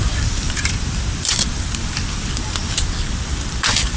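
Two sharp wooden taps about two seconds apart, with a few fainter clicks, as a stick stirs food inside a green coconut shell, over a faint low rumble.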